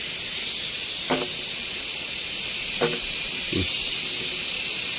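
Steady high hiss of insects in dense vegetation, broken by a few brief clicks.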